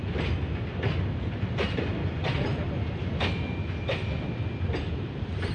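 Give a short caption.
BOXN open freight wagons rolling past close by, their steel wheels clacking over rail joints in a steady repeating rhythm over a continuous rumble.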